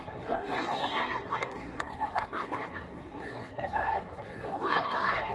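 A group of young women chattering and laughing together, their voices rising high and excited at times. A few light clicks sound around the middle.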